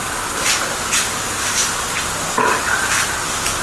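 Light clicks and knocks of a plastic HHO cell case and a water bucket being handled on a table, over a steady hiss, with one short, louder rasp about two and a half seconds in and a sharp click near the end.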